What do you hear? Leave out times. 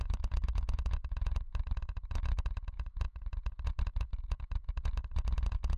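Mountain bike riding down a gravel track, heard from a camera mounted on the bike: tyres crunching and the bike rattling over stones in a dense stream of clicks, with wind buffeting the microphone in a heavy low rumble.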